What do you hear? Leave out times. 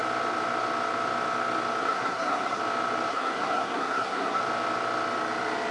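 Refrigerant recovery machine's compressor running steadily, drawing R-134a out of a car's air-conditioning system. Its steady hum shifts in pitch a few times.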